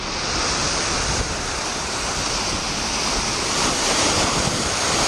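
Ocean surf washing in over rocks just in front of the microphone, a steady loud rush that cuts in suddenly, with wind buffeting the microphone underneath.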